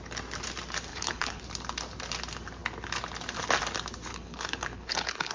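Plastic bag of shredded cheese crinkling as it is handled and pulled open: a dense run of irregular crackles, louder near the end.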